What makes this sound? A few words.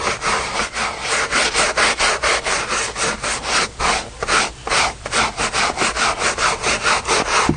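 scrub brush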